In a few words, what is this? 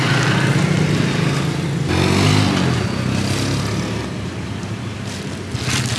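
motorbike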